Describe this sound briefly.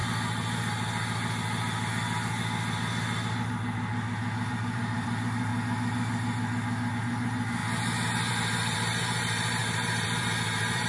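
Ford 6.0 Powerstroke V8 turbodiesel idling just after a cold start in below-freezing weather, the engine not plugged in and unrun for several days.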